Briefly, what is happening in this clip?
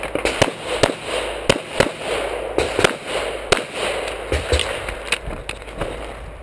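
Pistol shots fired in quick succession, often in close pairs (double taps on each target), in groups broken by short pauses.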